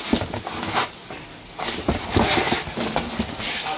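Cardboard box being handled: its flaps scrape and rustle, with irregular knocks and thumps. The loudest knock comes a little past the middle.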